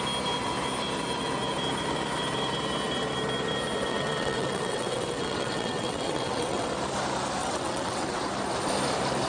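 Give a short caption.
Small propeller plane's engine droning steadily.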